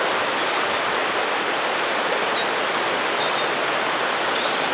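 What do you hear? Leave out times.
Steady rushing of river water.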